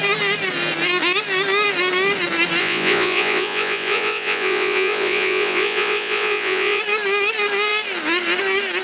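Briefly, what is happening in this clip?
Petrol brush cutter running at high speed, its engine note wavering up and down without stopping as the blade cuts through dense overgrown grass.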